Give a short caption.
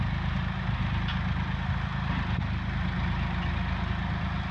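Massey Ferguson 20C backhoe's three-cylinder diesel engine running steadily as the machine drives about, with a few sharp knocks along the way.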